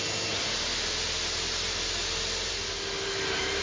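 Vacuum cleaner running with a steady hiss, together with an electric drill cutting a hole through a plywood engine bulkhead; a single motor whine holds steady and sags slightly near the end.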